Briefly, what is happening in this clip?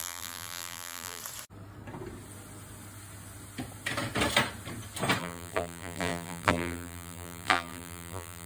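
Sliced onions frying in hot oil in a non-stick karahi, a steady sizzle as they cook down to golden brown.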